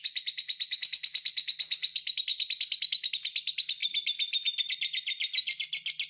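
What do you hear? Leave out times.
Fischer's lovebird singing its long 'ngekek' chatter.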